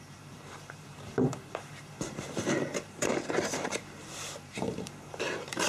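Handling noises from a phone and its cardboard box: quiet at first, then a knock about a second in and a sharp click about three seconds in, with rustling of cardboard and paper as a hand works inside the box toward the end.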